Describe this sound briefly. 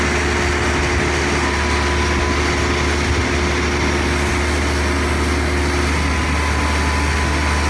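Diesel engine of a truck-mounted mobile crane running steadily: a constant low hum with a faint whine that comes and goes.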